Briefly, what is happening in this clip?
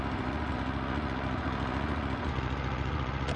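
Diesel engine of a Case 580K backhoe loader running steadily.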